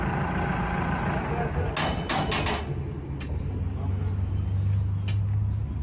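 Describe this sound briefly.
Deutz-Fahr 6135 tractor's diesel engine idling with a steady low hum.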